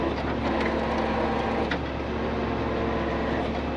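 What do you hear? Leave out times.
Tow truck engine running at a steady speed to power its winch during a vehicle recovery.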